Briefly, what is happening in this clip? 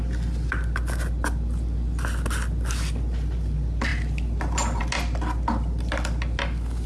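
Scattered small clicks, taps and short scrapes of hand work with nail-art tools and powder jars, a few sharper snaps among them, over a steady low hum.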